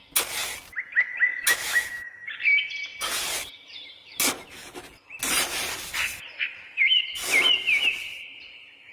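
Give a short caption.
Small birds chirping and warbling, overlaid by frequent short scrapes and crunches of a small hand trowel digging into sand, the loudest sounds in the clip.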